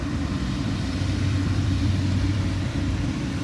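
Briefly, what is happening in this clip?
Kubota DC70 Plus combine harvester's diesel engine running steadily under load while cutting lodged rice, heard as a continuous low drone.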